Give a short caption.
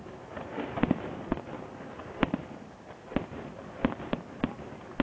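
Aerial firework shells bursting one after another in an irregular string of bangs.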